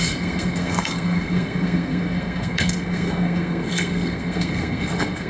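Hair-cutting shears snipping through wet hair, a few faint sharp snips spaced a second or more apart, the sharpest about three seconds in.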